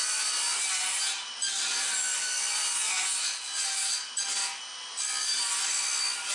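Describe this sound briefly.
Handheld circular saw running and cutting through a sheet of plywood, its motor whine over the rasp of the blade, dipping in level briefly several times along the cut.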